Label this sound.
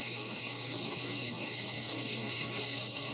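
pencil sharpener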